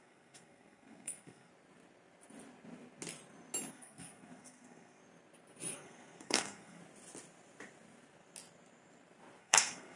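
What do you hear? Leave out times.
Metal spray gun parts and hand tools being handled during disassembly: scattered light clicks and clinks as parts are knocked together and set down on cardboard.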